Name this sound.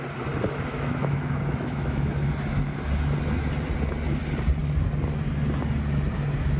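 vehicle engine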